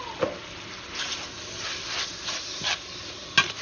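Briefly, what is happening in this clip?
Minced pork sizzling in hot oil in a wok.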